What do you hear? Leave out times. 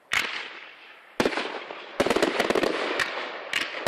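Fireworks display: a few sharp aerial shell bursts, a short lull.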